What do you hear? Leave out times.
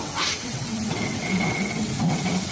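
Steam locomotive letting off a steady hiss of steam.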